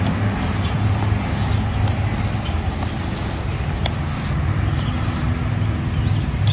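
A small bird chirping three short high notes about a second apart, over a steady low rumble.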